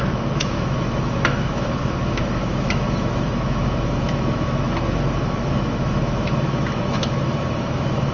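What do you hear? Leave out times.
Torque wrench on the blower mounting bolts of a Detroit Diesel 4-53T: scattered sharp metallic clicks.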